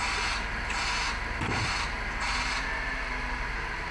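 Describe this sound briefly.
Bin lorry's Terberg hydraulic bin lift running, a steady whine that rises and falls in pitch as the truck's engine revs to drive it, with knocks and a quick run of rattling bangs as the wheelie bins are lifted, shaken out and brought back down.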